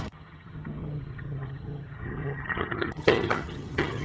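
A deep, muffled roar-like growl, edited in abruptly over the footage. It cuts off suddenly about three seconds in and is followed by a short sharp burst.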